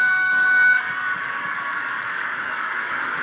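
Electric locomotive horn played by an ESU LokSound decoder through a small 22x13x7 speaker in an LS Models Siemens Vectron, held as one steady tone that cuts off about a second in. The model's steady running noise carries on underneath and after it.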